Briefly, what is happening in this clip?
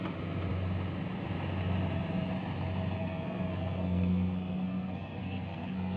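Kubota DC-70 Plus combine harvester running steadily while harvesting rice: a steady diesel engine hum under the broad clatter of the cutting and threshing machinery.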